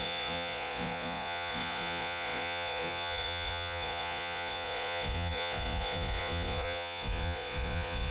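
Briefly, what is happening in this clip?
Hot Tools One Step Blowout Volumizer hot-air brush running steadily on its high setting: the rush of air from the dryer with a high, even motor whine.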